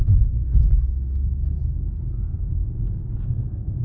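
Steady low rumble of engine and tyres heard inside the cabin of a Mercedes-AMG S63 (W222) cruising at low revs.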